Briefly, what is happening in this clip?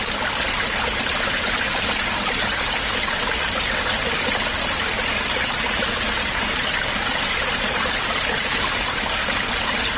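Water trickling and running steadily into a backyard pond.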